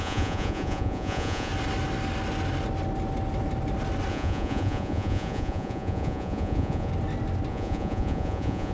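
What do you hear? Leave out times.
Diesel locomotive running along the line, heard from its cab.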